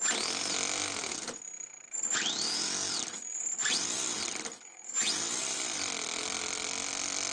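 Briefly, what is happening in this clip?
Toyan FS-S100 single-cylinder overhead-cam four-stroke model engine being started with its starter: three short cranking bursts with brief pauses.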